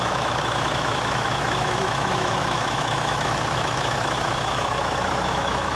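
Detroit Diesel DD15 inline-six diesel in a 2012 Freightliner Cascadia idling steadily, just restarted after a fuel filter change and hand-priming of the fuel system.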